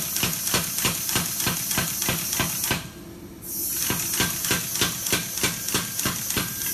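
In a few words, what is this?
power hammer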